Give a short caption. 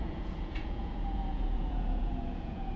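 Mitsubishi IGBT VVVF inverter and traction motors of a JR East E231-800 series electric train, heard inside a motor car over the rumble of wheels on rail.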